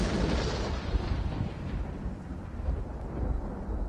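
A deep boom that dies away in a long, rumbling decay, the low rumble lasting longest.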